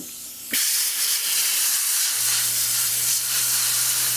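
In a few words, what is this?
air blow gun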